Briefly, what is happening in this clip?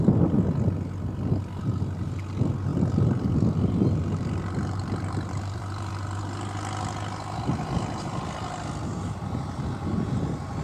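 Alan Keef four-wheel diesel-hydraulic narrow-gauge locomotive approaching, its steady diesel engine hum growing louder as it draws near.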